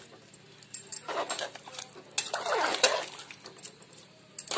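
Metal ladle stirring thick mutton and potato curry in a metal pressure cooker, scraping and knocking against the pot in three separate strokes.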